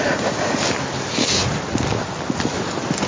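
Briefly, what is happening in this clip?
Footsteps of a person walking on wet paving, a steady run of light steps.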